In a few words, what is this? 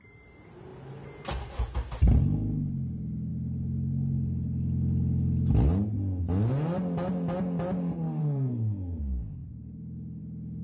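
car exhaust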